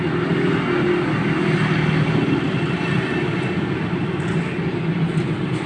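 A steady low rumble, like an engine running, with no distinct knocks or strikes.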